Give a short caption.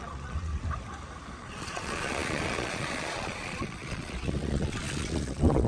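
Shoreline ambience.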